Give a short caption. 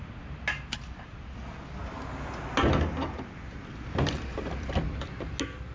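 Locking fuel-tank cap of a TVS Apache motorcycle being shut and turned with its key.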